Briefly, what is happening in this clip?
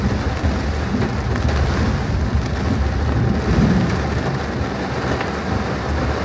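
Heavy rain falling on a moving car, a dense steady patter with many small sharp drop hits and a low rumble underneath.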